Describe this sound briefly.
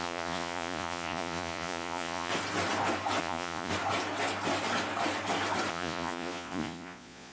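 Front-loading washing machine during its rinse phases: a quiet, steady low hum with a couple of faint clicks.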